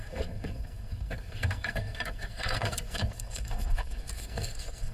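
Small plastic clicks and rattles, irregular, as the high-beam headlamp bulb's wiring connector and its lock clip are worked by hand.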